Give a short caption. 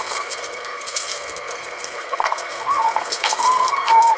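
Kitchen knife knocking on a wooden cutting board as an onion's ends are cut off and its skin is pulled away, with sharp clicks of chopsticks and the blade.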